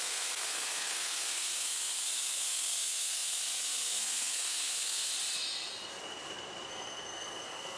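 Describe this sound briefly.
Steady, loud hiss of steam escaping from the standing steam locomotive 60163 Tornado, an LNER Peppercorn A1 Pacific.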